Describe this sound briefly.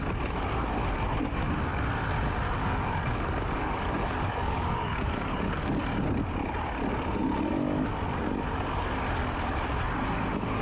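Two-stroke enduro motorcycle engine heard from its onboard camera, revving up and down as the throttle is worked on a rough downhill dirt trail.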